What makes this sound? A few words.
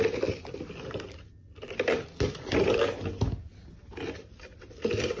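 packaging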